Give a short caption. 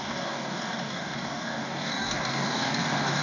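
Engine of a TBL600 towbarless aircraft tug running as it drives, with a steady whine over the engine note.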